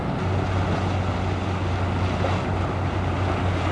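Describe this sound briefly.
A motorboat engine runs steadily over wind and water noise.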